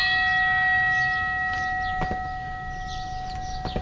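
A bell strikes once and rings on, slowly fading, marking the start of a 60-second exercise interval. Two dull thuds of feet landing from jump squats come a little over two seconds in and again near the end.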